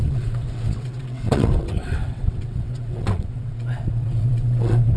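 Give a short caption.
A steady low motor hum runs throughout.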